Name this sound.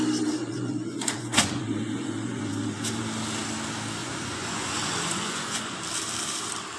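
vehicle engine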